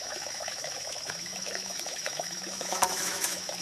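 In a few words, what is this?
machete chopping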